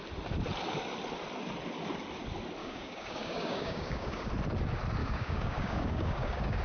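Sea washing and splashing against rocks, with wind buffeting the microphone; the buffeting grows heavier about halfway through.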